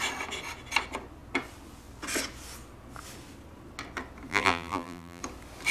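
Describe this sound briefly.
LEGO bricks being handled and fitted together: irregular plastic clicks, taps and brief scraping rattles.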